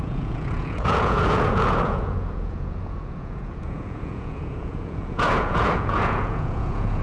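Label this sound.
steel road plate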